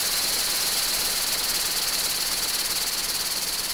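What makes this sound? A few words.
hiss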